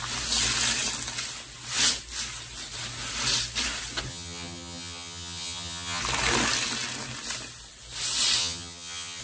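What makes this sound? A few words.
sponge squeezing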